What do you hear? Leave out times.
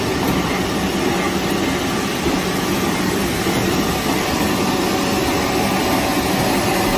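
Semi-automatic corrugated-carton folder-gluer running steadily, its motors, rollers and conveyor belts making an even mechanical din with a faint steady hum as cardboard sheets are fed through.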